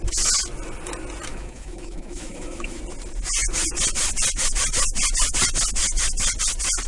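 A cleaning wipe is scrubbed back and forth across the radio's speaker grille and case. It goes softer and smoother for a couple of seconds, then from about halfway turns into quick regular strokes, about four a second.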